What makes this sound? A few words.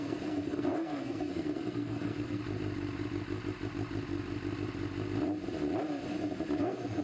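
motorcycle exhaust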